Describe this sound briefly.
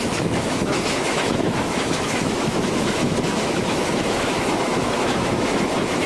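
Steady running noise of a train pulled by a small steam locomotive, heard from an open passenger wagon: wheels on the rails, with scattered faint knocks.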